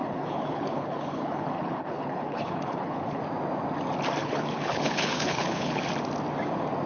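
Water splashing and sloshing as a hooked coho salmon thrashes at the surface beside a kayak. The splashing gets busier from about halfway and peaks near the end.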